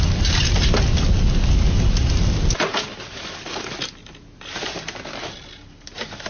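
A large fire burning, with a low rumble and dense sharp crackling. It cuts off abruptly about two and a half seconds in, leaving only faint scattered clicks and rustles.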